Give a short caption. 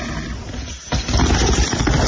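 Mountain bike tyres rolling fast over a loose dirt and gravel trail, with irregular knocks and rattles from the bike.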